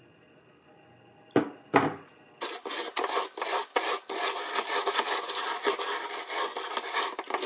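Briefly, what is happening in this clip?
A steel wire brush scrubbing a rusty iron horseshoe in a tub of water, working loose rust softened by a long Evapo-Rust soak. It starts with a dense run of fast rasping strokes.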